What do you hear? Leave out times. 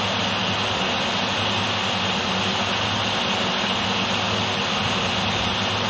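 A steady low hum over an even hiss, unchanging throughout, with no distinct events.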